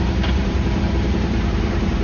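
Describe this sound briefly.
Off-road 4x4 engine running steadily.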